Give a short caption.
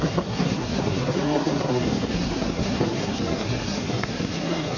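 Fokker 70 jet airliner taxiing with its Rolls-Royce Tay turbofans at low power: a steady jet rumble and hiss with a thin high whine over it.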